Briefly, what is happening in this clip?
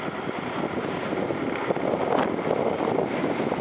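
Wind buffeting the microphone of a roof-mounted camcorder on a moving car, mixed with road noise: a steady, wavering rush.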